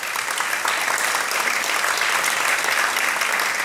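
An audience applauding. The clapping starts abruptly and holds steady.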